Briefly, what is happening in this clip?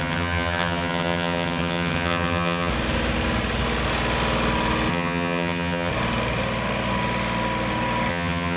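Kioti DK4510 compact tractor's diesel engine running steadily under load while the tractor works through mud and drags its rear box blade over dirt.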